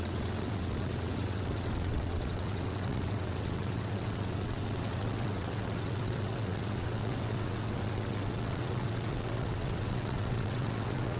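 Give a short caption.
Pratt & Whitney R-985 nine-cylinder radial engine of a Gee Bee Z running on the ground. The first stretch has its separate firing beats plainly heard.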